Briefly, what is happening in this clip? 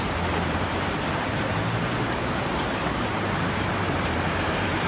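Steady rain falling.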